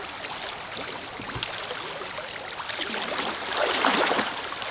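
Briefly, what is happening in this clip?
River water flowing steadily.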